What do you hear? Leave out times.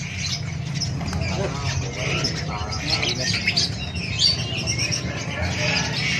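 Many caged lovebirds chirping, a dense run of short high calls.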